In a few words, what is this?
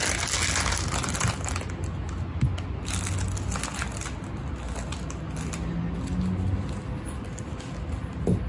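packaging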